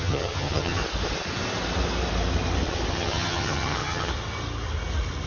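Small twin-engine propeller plane passing low overhead on landing approach: a steady engine and propeller drone, with a faint high whine that drops slightly in pitch as it goes by.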